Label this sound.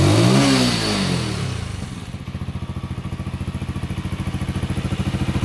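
motorcycle engine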